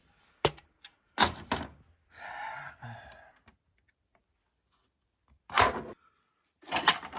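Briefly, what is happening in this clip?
Hand tools and metal engine parts clicking and knocking in quick runs.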